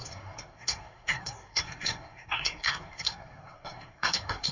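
Close-up wet chewing and lip smacking while eating chicken curry and rice by hand: irregular sharp smacks and clicks, two or three a second.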